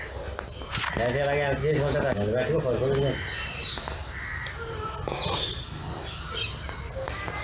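Background voices of people talking, with birds calling, crow-like caws among them. The voices are loudest between about a half and three seconds in.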